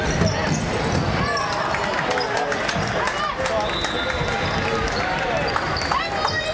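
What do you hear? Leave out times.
Basketball being dribbled and bounced on a hardwood court during play, with players and spectators calling out, echoing in a large sports hall.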